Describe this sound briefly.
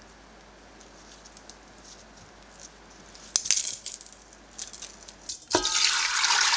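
Kitchen preparation sounds: light clicks and handling.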